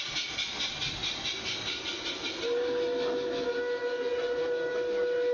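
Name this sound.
model train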